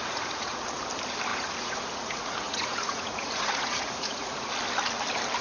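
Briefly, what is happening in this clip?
Small lake waves lapping and splashing at the shore.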